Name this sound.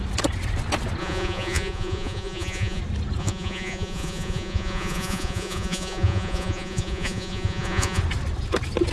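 hand tools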